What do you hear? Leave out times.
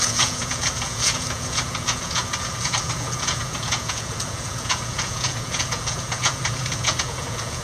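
Bantam chickens foraging in dry leaf litter: irregular crisp rustles and ticks as they scratch and peck.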